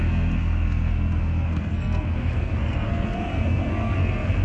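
Toyota Avanza engine idling steadily, a low even hum.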